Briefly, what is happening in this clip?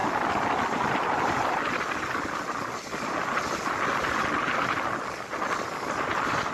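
Small boat under way: its motor and the rush of water against the hull, with wind buffeting the microphone.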